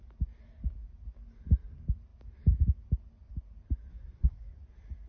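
Handling and movement noise on the phone's microphone: about a dozen irregular dull low thumps, the loudest around one and a half and two and a half seconds in, over a steady low rumble.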